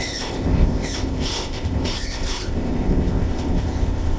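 EN57 electric multiple unit running at speed, heard from inside the carriage: a steady low rumble of wheels on the track with a faint steady hum, and a few short high hissing sounds in the first three seconds.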